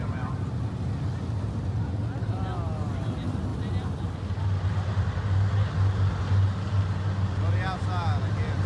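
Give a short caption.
A field of dirt-track modified race cars with V8 engines running at low speed.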